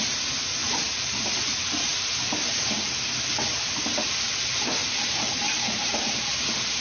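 Chopped vegetables sizzling in oil in a metal kadai, stirred with a spatula that scrapes and knocks against the pan every second or so over a steady hiss.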